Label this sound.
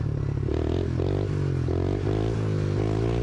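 dirt bike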